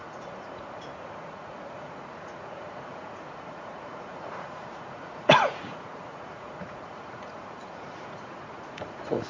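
A single short cough from a person, sudden and loud, about five and a half seconds in, over a faint steady background.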